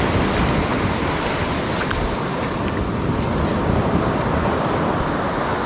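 Ocean surf washing onto a beach, with wind buffeting the microphone, as a steady rushing noise. A brief high wavering sound comes near the end.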